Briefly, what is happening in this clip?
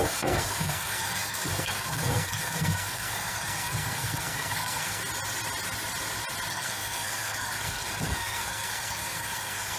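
Cubed pork frying in hot rendered pork fat in an aluminium kazan: a steady sizzle.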